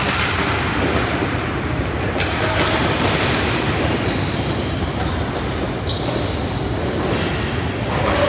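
Ball hockey play in a large indoor rink: a steady wash of rink noise with scattered knocks and thumps of sticks, the ball and the boards.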